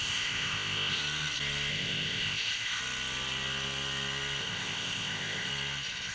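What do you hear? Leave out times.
Old two-stroke snowmobile engine running under way, heard from the rider's seat, its revs rising and falling repeatedly as the throttle is eased off and opened again.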